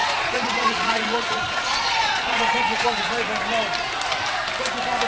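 Many overlapping voices of a church congregation praising and praying aloud, with no instruments playing.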